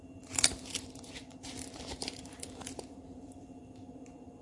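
Crinkling of a diamond painting canvas's clear plastic cover film as the canvas is handled: a flurry of crackles from about half a second in to about three seconds, the loudest near the start.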